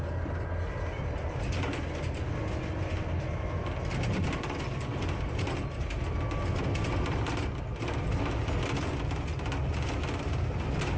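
Scania Citywide CN280UB CNG city bus under way, heard from inside the cabin: a steady low engine and road drone with frequent sharp rattles and knocks from the body and fittings.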